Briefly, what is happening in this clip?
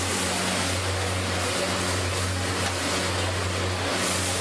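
Egg mixture sizzling on a large flat iron griddle (tawa) while a steel spatula spreads it, over a steady low hum.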